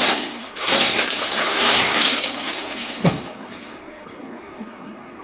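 Clear plastic garment bag crinkling and rustling as a folded suit is pulled out of it, with a single soft thump about three seconds in.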